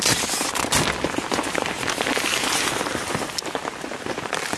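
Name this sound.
rain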